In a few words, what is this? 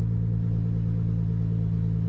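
car exhaust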